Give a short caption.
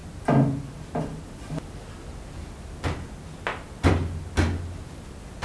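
A series of about eight irregular knocks and thuds of wood on wood.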